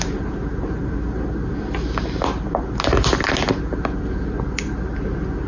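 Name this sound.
plastic packaging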